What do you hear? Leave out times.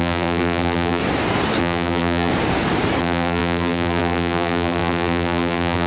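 Steady rush of a fast mountain stream running over rocks.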